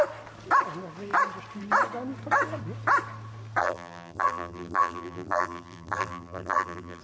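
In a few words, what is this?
dog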